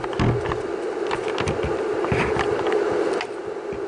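Steady electrical buzz from a transformer feeding a rectifier into a just-connected capacitor bank. A few sharp clicks of handling sound over it, the loudest about three and a half seconds in.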